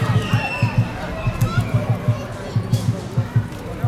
Mott St, New York, NY, USA - Chinese drums and snaps fireworks, Chinatown NY
Lunar New Year Festivities in Chinatown, NY.
Sounds of drums and snaps fireworks
Mott Street, Chinatown.
Zoom H6
16 February, 16:30